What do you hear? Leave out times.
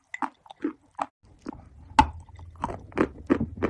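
Close-miked eating: a person chewing and biting.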